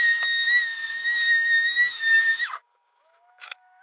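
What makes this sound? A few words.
sander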